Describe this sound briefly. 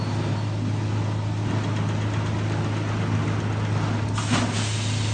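Cooling tower fill forming line running in a plastics factory: a steady low machine hum under a wash of machine noise.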